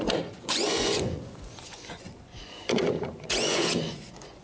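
Cordless drill-driver backing screws out of a wooden transport prop on a pallet, run in several short bursts, each opening with a whine that rises as the motor spins up.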